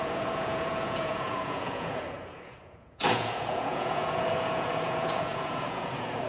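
Bridgeport vertical milling machine's spindle motor running with a steady whine, then switched off and winding down, its pitch falling. About three seconds in it starts again suddenly, runs for about three seconds, and winds down once more near the end.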